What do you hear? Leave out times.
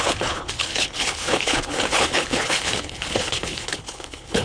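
Mailing envelope being cut open with scissors and rummaged through.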